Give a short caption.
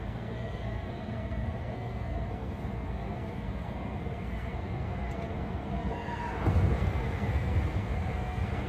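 Interior running sound of a JR E217 series electric multiple unit at speed: a continuous rumble of wheels on rail with steady tones held throughout.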